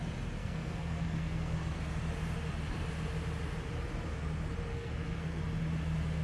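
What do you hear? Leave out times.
Diesel engine of an SDLG E7150F wheel excavator running steadily as the machine digs in a sand pile, a low, even drone.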